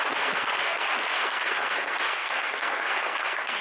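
Audience applauding: dense clapping from a roomful of people.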